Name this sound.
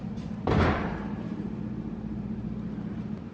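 oven door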